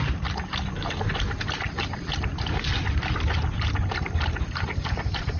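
Footsteps on a rough hiking trail: a quick, irregular run of clicks and scuffs over a steady low rumble.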